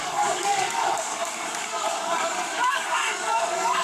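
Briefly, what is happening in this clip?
Several indistinct voices calling out over the general chatter of a crowd.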